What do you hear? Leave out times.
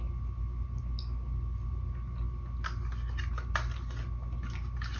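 A person eating with a metal spoon from a small cup: chewing and mouth sounds, with a few sharp clicks of the spoon against the cup, over a steady low hum.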